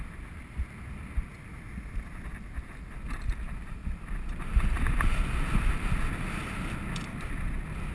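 Wind buffeting a helmet-mounted GoPro's microphone during a mountain-bike ride, over a low rumble with frequent knocks from the bike on the trail. It grows louder about halfway through.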